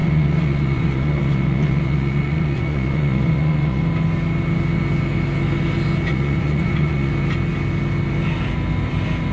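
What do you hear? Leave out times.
Edmiston hydraulic sawmill running steadily: a constant engine-driven drone from the mill and its circular saw, with no break or surge as the log carriage works.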